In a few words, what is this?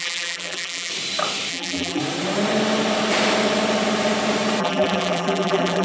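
engine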